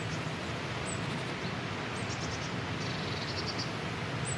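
Small songbirds chirping in short high calls, with a quick trill about three seconds in, over a steady rushing background noise.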